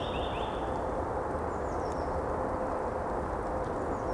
Ranst, Belgium - zevenbergen bos
recorded with H4n and 2 AKG C1000 originally for quadrofonic listenening
4 March